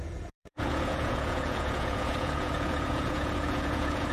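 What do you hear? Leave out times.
Scania S730's V8 diesel engine idling: a low rumble heard from inside the cab.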